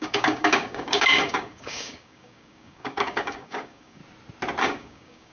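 Glass canning jars clinking and knocking against each other and the aluminium pot of a Presto 23-quart pressure canner as they are shifted into place. The knocks come in several short clattering bursts, the loudest about half a second in.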